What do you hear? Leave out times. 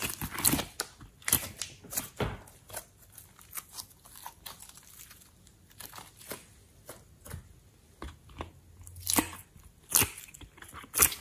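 Hands squeezing and pressing soft clay and slime: irregular sticky clicks and crackles.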